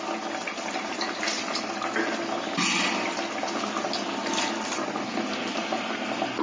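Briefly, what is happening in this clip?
Bitter gourd tamarind curry simmering in a pan, with coconut milk just added.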